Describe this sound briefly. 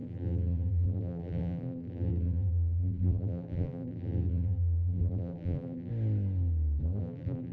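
Honda Civic FD exhaust, an axle-back with the resonator deleted and an HKS matte black muffler, as the parked car is revved.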